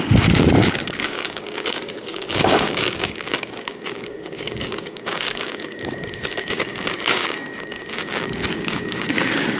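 Thin clear plastic bag crinkling and rustling in irregular crackles as hands grip and twist a PVC figure through it, working a tight-fitting part loose; loudest about half a second in.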